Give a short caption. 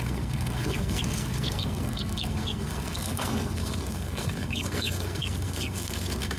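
A brood of ducklings peeping in short, high chirps while they feed, with scattered soft clicks and a steady low hum underneath.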